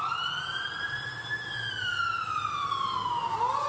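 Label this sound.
fire truck siren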